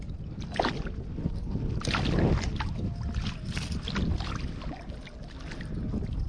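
A small hooked fish splashing and thrashing at the water's surface on a lure, in a few short splashes with a heavier splash about two seconds in, over a steady low rumble of wind on the microphone and lapping water.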